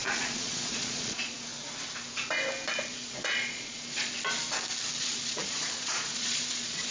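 Chopped ponnanganni greens sizzling in a hot frying pan while a wooden spoon stirs them, with scrapes and knocks of the spoon against the pan every second or so. The pan's metal lid is lifted off at the start.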